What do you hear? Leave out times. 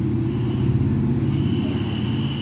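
Low rumble of road traffic.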